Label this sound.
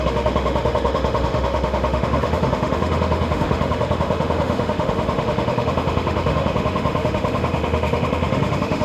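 hydraulic breaker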